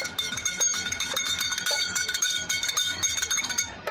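Karadi majalu folk percussion ensemble playing: hand cymbals clash again and again and ring on over a steady beat of the karadi and sambal drums.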